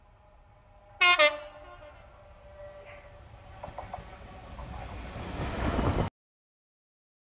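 Class 66 diesel freight locomotive 66539 gives a short two-tone horn blast about a second in, then its engine and wheel rumble build as it runs through at speed. The sound cuts out abruptly near the end.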